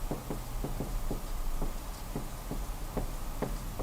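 Dry-erase marker writing a word on a whiteboard: a faint, irregular series of short squeaks and taps as the letters are stroked out.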